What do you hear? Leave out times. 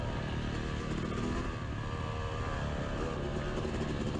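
Yamaha YZ250's single-cylinder two-stroke engine running hard on the move, its pitch rising and falling as the throttle is opened and backed off between turns.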